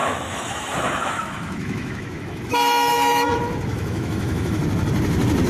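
A train horn gives one short blast, under a second long, about two and a half seconds in. Then comes the rumble of a train rolling past, which grows louder toward the end.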